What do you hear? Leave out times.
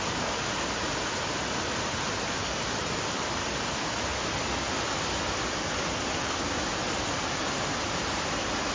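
Lincoln Center's Revson Fountain, its many vertical water jets splashing back into the basin in a steady, even rush of water.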